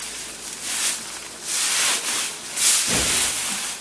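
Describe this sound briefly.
Dry hay rustling in repeated swishes as it is grabbed by hand and stuffed into a mesh sack.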